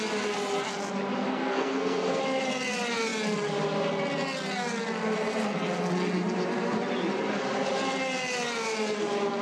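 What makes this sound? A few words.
race car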